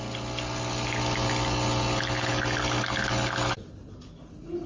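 Noodles sizzling as they are stir-fried in an electric pan, with light clicks of chopsticks against the pan over a steady electric hum. It cuts off suddenly about three and a half seconds in, leaving quiet room tone.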